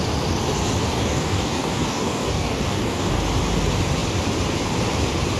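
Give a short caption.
Small rocky river rushing over rocks and little cascades, a steady even rush of water.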